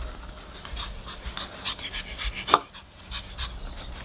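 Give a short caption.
Pomeranian puppies panting and scuffling.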